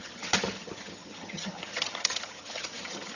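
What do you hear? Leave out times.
A baby handling and mouthing a cut lemon half: faint scattered clicks and soft rustles.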